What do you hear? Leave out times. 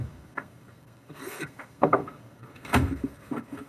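Handling sounds on a table as trading-card boxes are moved.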